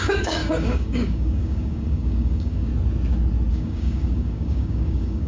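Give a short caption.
A steady low hum fills the store.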